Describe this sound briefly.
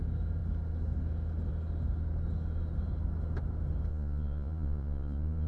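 A car being driven on the open road, heard from inside the cabin: a steady low drone of engine and tyre noise.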